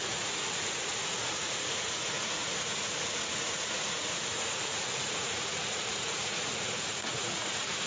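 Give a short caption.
Small waterfall pouring over a rock ledge into a pool: a steady rush of falling water.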